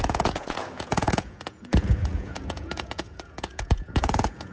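Gunfire from a line of prone rifles and a bipod-mounted machine gun: short bursts of rapid automatic fire near the start, about a second in and about four seconds in, with single shots scattered between.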